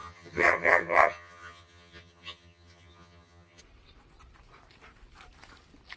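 A dog barking three times in quick succession, then faint scattered clicks.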